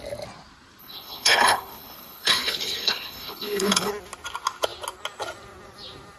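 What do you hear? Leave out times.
Liquid poured from a jug into a narrow glass bottle of sliced peaches, its pitch rising as the bottle fills.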